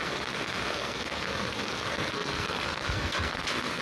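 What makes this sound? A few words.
rain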